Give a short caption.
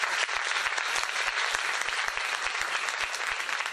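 Audience applauding, many hands clapping steadily.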